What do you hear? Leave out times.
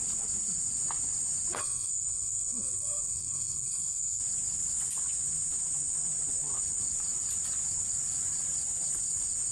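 Steady, high-pitched chorus of insects that keeps going without a break.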